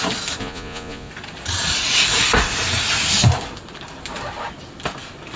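Packaging being handled as a sewing machine in its polystyrene base and plastic wrap is pulled up out of a cardboard box: rustling and scraping that is loudest in the middle, with a sharp knock about two and a half seconds in and small clicks.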